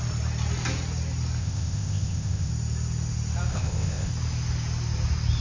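Outdoor ambience with a steady low rumble, and a faint voice heard briefly about three and a half seconds in.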